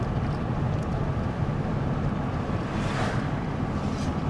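In-cabin road and engine noise of a car driving at about 30 mph: a steady low rumble under a wind hiss. The hiss swells briefly about three seconds in.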